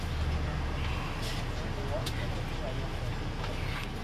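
Cabin of an MCI D4000 coach bus: a steady low engine and road rumble, heavier for the first second or so, with two brief sharp clicks or rattles around the middle.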